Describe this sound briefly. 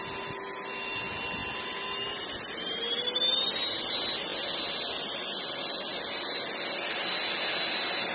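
Small high-speed electric motor whining steadily.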